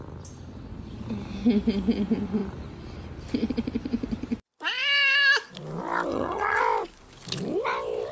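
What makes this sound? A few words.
cat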